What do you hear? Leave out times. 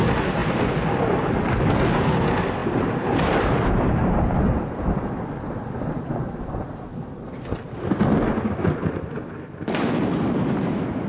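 Thunderstorm.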